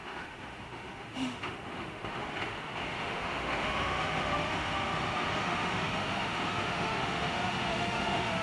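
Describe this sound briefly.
Tatra 148 fire truck's air-cooled V8 diesel engine running steadily as the truck works down a dirt slope, growing louder as it comes close.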